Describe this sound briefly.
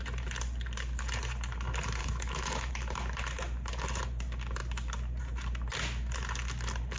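Plastic Ziploc bag crinkling and rustling as it is handled and pressed down, with scattered sharp clicks and taps, over a steady low hum.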